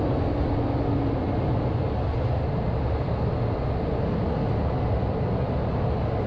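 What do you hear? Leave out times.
Steady drone of a Cessna 208 Grand Caravan's single PT6A turboprop engine and propeller, mixed with airflow noise, heard inside the cockpit on final approach.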